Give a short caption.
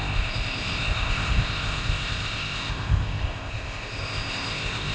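Caterpillar D6K2 track-type tractor (bulldozer) running and moving.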